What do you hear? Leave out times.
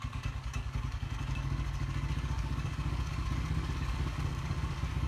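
Classic motorcycle's pushrod engine being kicked over, with scattered knocks and clatter.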